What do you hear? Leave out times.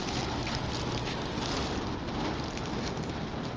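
Electric swing-gate opener running as the remote-operated metal gate opens.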